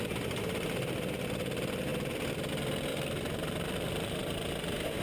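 Onboard sound of a rental go-kart's engine running at speed through corners. The engine note drops slightly at the start and rises again near the end as the kart accelerates.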